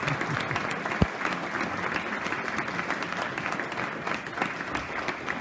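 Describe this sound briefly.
Audience applauding steadily, a dense, even patter of many hands clapping.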